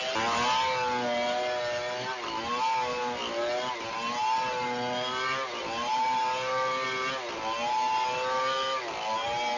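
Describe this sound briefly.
Stihl 070 two-stroke chainsaw at full throttle, ripping a red meranti log lengthwise.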